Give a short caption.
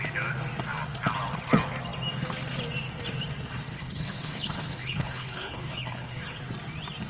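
A horse galloping on grass, its hoofbeats on the turf, with voices in the background.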